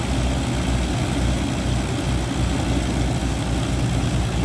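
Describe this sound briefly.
Avro Lancaster's Rolls-Royce Merlin V12 piston engines running at low power on the ground, a loud, steady low drone of engines and propellers.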